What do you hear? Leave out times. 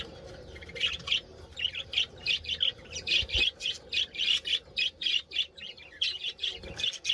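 A breeding colony of budgerigars chattering and warbling, a dense stream of rapid chirps and squawks, the courtship chatter of budgies.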